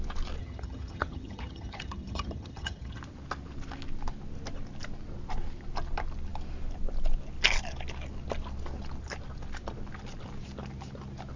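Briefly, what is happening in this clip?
A German shepherd-type dog chewing and crunching raw food off a plastic cutting board.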